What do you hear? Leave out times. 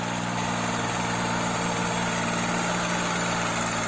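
Farm tractor's diesel engine running steadily under load as it tows a trailer loaded with logs over rough dirt.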